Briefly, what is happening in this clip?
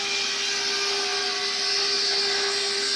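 Veneer sawdust mill (wood crusher) running with a steady whine while veneer strips fed in on its conveyor are ground into sawdust.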